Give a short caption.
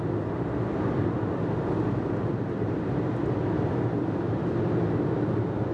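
Steady road and engine noise from inside a moving car's cabin.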